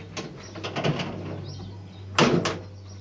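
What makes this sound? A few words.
vehicle door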